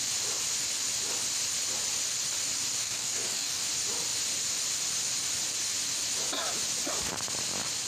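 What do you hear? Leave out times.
Steady high-pitched hiss of an insect chorus.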